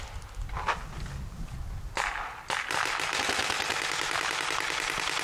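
Paintball marker firing: a few single shots, then from about three seconds in a rapid, even stream of shots at roughly ten a second.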